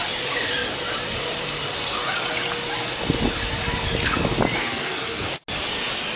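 Small electric motors of a LEGO Technic remote-controlled bridge-building machine whining high and steady, with a few light clicks, as the machine runs. Near the end the sound drops out for a moment and the whine comes back at a different pitch.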